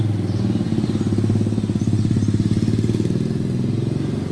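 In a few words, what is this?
motorcycle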